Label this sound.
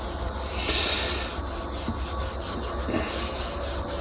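leather rubbing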